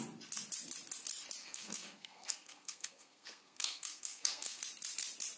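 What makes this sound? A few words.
wire scraping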